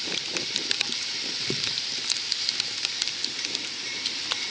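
Steady rain hiss with many irregular sharp taps of raindrops striking close to the microphone.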